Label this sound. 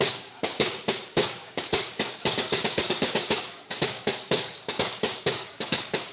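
crowd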